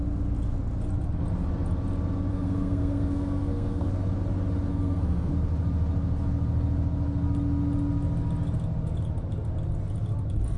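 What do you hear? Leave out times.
Inside a moving Ikarus-bodied DAF single-deck bus: a steady diesel engine drone with a whine that rises and falls with the bus's speed.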